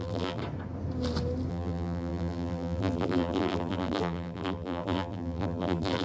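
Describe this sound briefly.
Hyundai crawler excavator running steadily, its engine and hydraulics giving a constant hum with a held tone, while its rake or grab works the brush.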